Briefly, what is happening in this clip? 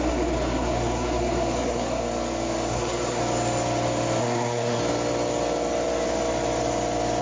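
Thermwood CNC router and its vacuum pump running with a steady hum.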